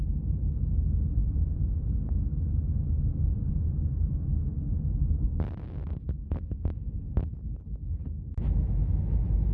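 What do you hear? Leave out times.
Gusty snow-squall wind buffeting the microphone, a loud, steady low rumble.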